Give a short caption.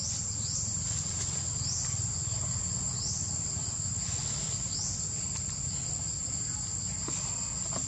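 Forest insects calling: a steady high-pitched drone.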